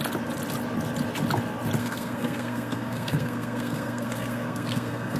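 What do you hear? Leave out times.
Hands squishing and kneading raw chicken drumsticks coated in seasoning and oil in a glass bowl: soft wet squelches and small irregular clicks over a faint steady hum.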